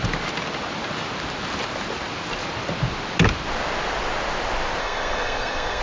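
Two sharp thumps about three seconds apart, with rustling handling noise between them, over a steady background hiss.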